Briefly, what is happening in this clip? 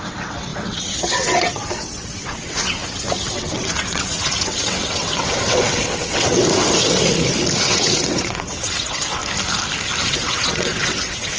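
Water trickling and running.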